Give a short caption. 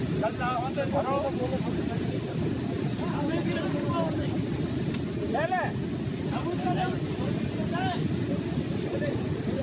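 Steady low rushing of the fast-flowing Bhagirathi river, loud throughout.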